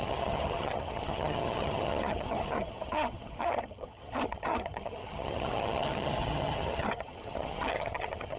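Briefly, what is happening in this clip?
Water rushing and splashing along the hull of a sailboat under way, a steady loud noise broken by frequent brief knocks and short dips in level.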